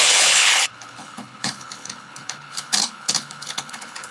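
Electric drill running loud for under a second as it drills the brushcutter's plastic handle, then stopping abruptly. Irregular light clicks and metal taps follow as a small spanner tightens the nut on the handle's throttle lever.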